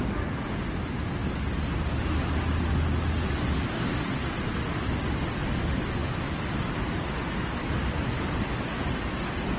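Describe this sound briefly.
Heavy rain pouring and muddy floodwater rushing through a street, a steady hiss.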